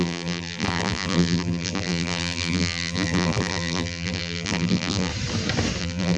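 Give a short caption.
Plastic lower dashboard trim panel of a Land Rover being pried and worked loose by hand: irregular sharp clicks, knocks and scrapes of trim clips and plastic.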